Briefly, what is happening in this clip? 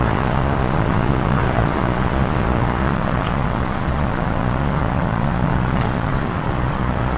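Steady low rumble of idling vehicle engines.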